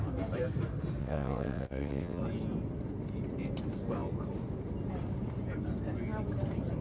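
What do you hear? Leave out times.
Steady low rumble of a moving passenger train heard from inside the carriage.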